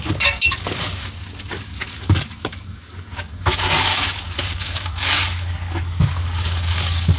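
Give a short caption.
Irregular clinks and knocks of objects being handled, with short noisy stretches between them.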